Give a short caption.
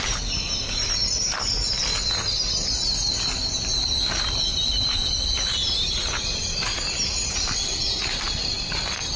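A steady, high-pitched insect chorus, with scattered crunching footsteps on the ground.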